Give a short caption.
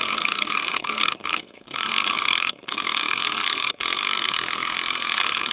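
Pneumatic engraving handpiece driving a graver into a titanium knife handle: a steady, high buzz that stops and restarts several times.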